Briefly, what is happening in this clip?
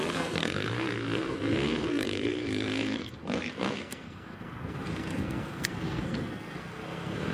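Sidecar-cross motorcycle engines revving hard and easing off as the outfits ride the dirt track, the pitch rising and falling over and over, with a few sharp knocks along the way.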